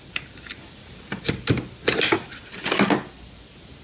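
Plastic and metal clicks and clatter as a car seat's harness buckle and straps are handled and moved: a few light clicks, then a burst of knocks in the middle, the loudest about two seconds in.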